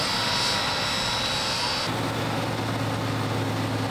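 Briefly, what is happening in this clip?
Fendt 939 Vario tractor's six-cylinder diesel engine running steadily under load while pulling a planter.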